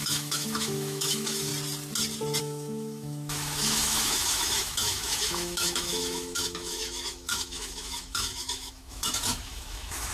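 Metal spatula stirring sauce in a stainless steel wok, scraping and clicking irregularly against the pan while the sauce sizzles, the hiss swelling for a second or so about halfway through.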